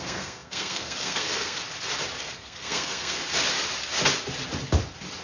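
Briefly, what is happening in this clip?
Packaging rustling and scraping in waves.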